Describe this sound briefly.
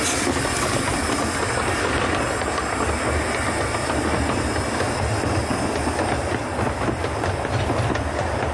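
Narrow-gauge steam train running along the line.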